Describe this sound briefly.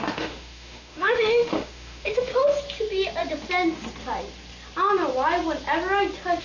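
Beyblade spinning tops launched into a plastic stadium.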